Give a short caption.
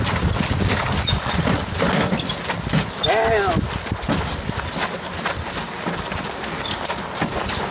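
A lawn-tractor mud mower being pushed by hand with its engine off, its knobby ATV tyres and the pusher's footsteps crunching over a gravelly lane, with irregular clicks and knocks. It is pushed because its welded differential case has snapped in half.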